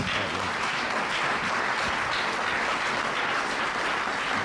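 Audience applauding: many hands clapping together, swelling up at once and holding steady.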